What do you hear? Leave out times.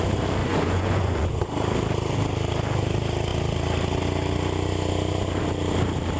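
Riding lawn tractor's small gasoline engine running hard under way, its pitch repeatedly rising and falling as it speeds up and eases off around the track.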